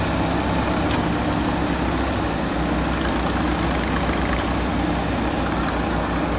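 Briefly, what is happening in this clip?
JCB 3DX backhoe loader's diesel engine running steadily while the backhoe arm digs and swings soil, with a few faint clicks.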